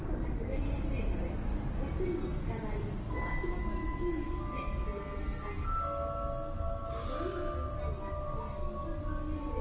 yokohama, landmark tower, sound installation
A kind of sound installation, appearing temporary and maybe clock based in the open space between two huge shopping malls.
Here recorded at noon of a windy and hot summer day. Parallel with the installation sound the automatic voice welcome and elevator warning.
international city scapes - topographic field recordings and social ambiences